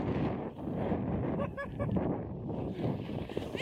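A sled sliding fast down a snowy slope: a steady rush of snow scraping under the sled, with wind buffeting the microphone.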